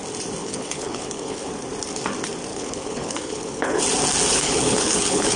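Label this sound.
frying pan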